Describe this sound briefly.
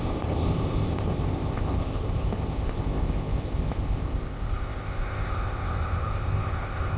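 Outboard motor pushing a small aluminium boat along at speed, a steady hum with water rushing past the hull and wind on the microphone.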